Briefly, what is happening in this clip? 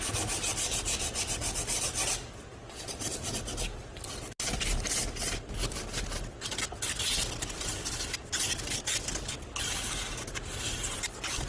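Ebony knife handle being hand-sanded with a flat abrasive stick.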